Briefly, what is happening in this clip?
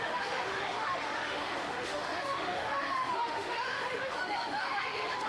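A crowd of many voices talking at once: a steady, unbroken chatter with no single voice standing out.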